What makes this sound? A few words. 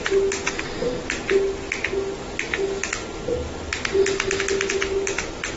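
TV remote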